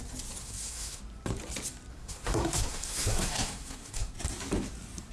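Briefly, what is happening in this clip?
Cardboard shipping box being opened by hand.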